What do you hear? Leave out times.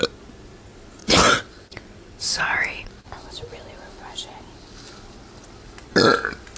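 Burps and whispered mouth sounds made right at an earphone's inline microphone.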